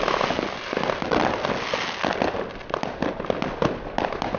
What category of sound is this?
Sound effects > Natural elements and explosions